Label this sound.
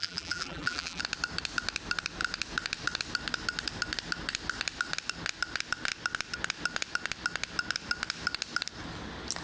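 jar lid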